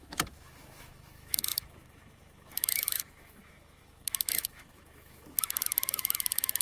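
Fishing reel clicking in rapid bursts, each lasting about a second, as a hooked striped bass is fought on trolling tackle. A steady low boat-engine hum runs underneath.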